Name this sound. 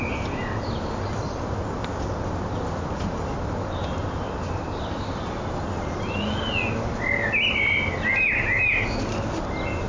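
bird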